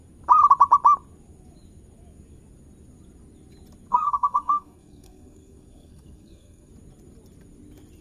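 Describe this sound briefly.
Zebra dove (local perkutut) singing.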